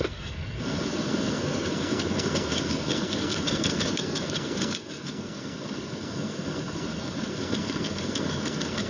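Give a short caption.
Heavy knife chopping and shaving a green bamboo pole.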